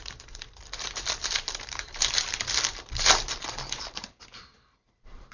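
The foil wrapper of a 2023 Bowman Draft Jumbo card pack being torn open by hand, crinkling and crackling, with the loudest tear about three seconds in. It stops after about four seconds.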